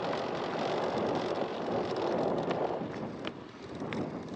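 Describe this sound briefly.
Wind rushing over the microphone of a moving moped, with the moped running underneath.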